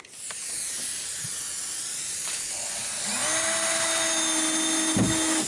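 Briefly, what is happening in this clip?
Aerosol spray paint can spraying in a long, steady hiss, at times with a whistling tone from the nozzle.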